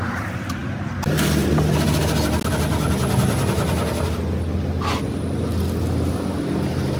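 Steady low hum of the workshop's drum mixing machine running, louder from about a second in, with the scrape and rattle of a scoop pouring red stone chips into a metal tile mould.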